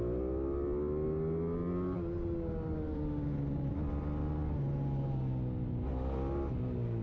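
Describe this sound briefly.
Small racing minibike engine heard from on board while ridden on a track, its pitch repeatedly climbing as it revs out and dropping back.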